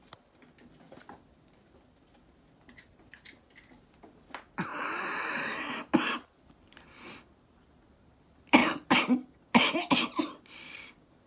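A person coughing: a cluster of short, harsh coughs about two-thirds of the way in, after a breathy rasp about halfway.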